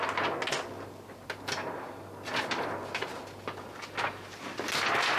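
Irregular rustling with short light knocks, the sound of someone handling things and moving about, loudest near the end.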